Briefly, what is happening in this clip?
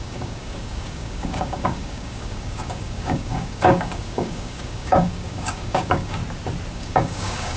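Irregular light metal clicks and knocks from a Model T's Bosch front-plate distributor housing being pushed and shifted onto its timing gear in a dry fit.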